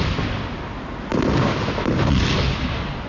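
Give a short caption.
Fireworks display.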